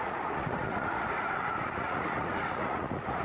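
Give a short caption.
Freight train of tank wagons passing close by.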